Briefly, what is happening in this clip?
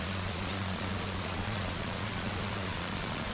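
Steady rushing noise of wind and water from a small boat under way.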